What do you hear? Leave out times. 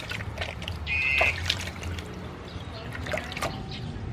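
Water splashing and trickling in a metal basin as raw pork ribs are rubbed and rinsed by hand, with irregular small splashes as the meat is moved and lifted.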